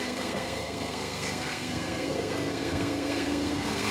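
A small engine hums steadily in the background and grows slightly louder. Over it come a few faint knocks as a car's driver door is handled and opened.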